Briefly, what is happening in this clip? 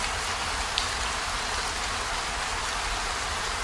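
Steady rain falling, an even hiss.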